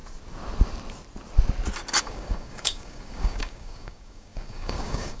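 Handling noise from fingers working a gold clip-on earring: soft rustling and low knocks, with two sharp clicks about two and three seconds in.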